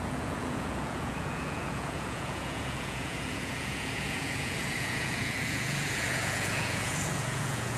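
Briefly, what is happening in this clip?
Road traffic: cars and other vehicles driving by on the road.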